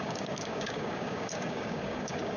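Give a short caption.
Fingers digging pearls out of freshwater mussel flesh: small, sharp clicks of pearls tapping against each other and the shell, with wet squishing, many times over a steady rush of background noise.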